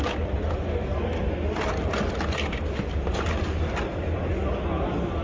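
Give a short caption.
Blister-carded die-cast toy cars being rummaged through in a bin, the plastic packs clicking and clacking against each other at irregular moments, over a steady background of many people talking in a crowded hall.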